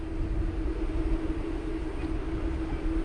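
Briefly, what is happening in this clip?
Distant jet engines of a Boeing 777-300ER on final approach.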